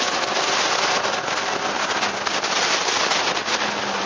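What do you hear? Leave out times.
Car engine pulling hard on a race track.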